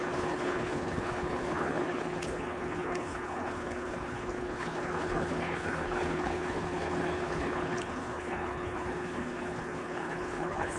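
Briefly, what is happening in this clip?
Steady mechanical hum of a gondola terminal's drive machinery running continuously, a constant drone with a few fixed tones that does not change through the shot.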